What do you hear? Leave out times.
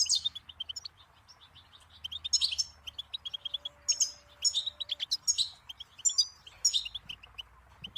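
European goldfinch singing: a fast, unbroken twittering run of short chirps and trills, phrase after phrase.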